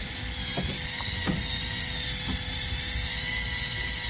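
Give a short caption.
Electric fishing reel winding in a hooked fish, its motor whining with a pitch that slowly wavers up and down as the load on the bent rod changes, over a low rumble.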